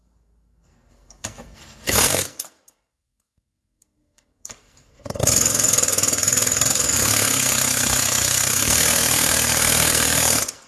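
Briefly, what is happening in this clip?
Pneumatic air chisel hammering on the hex of the fan clutch nut to tighten it.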